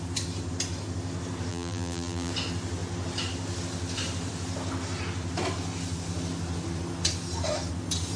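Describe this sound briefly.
Onion-ginger-garlic masala paste sizzling in oil in a metal kadhai while a wooden spatula stirs it, with irregular scrapes and taps against the pan. The masala is being fried down until the oil separates. A steady low hum runs underneath.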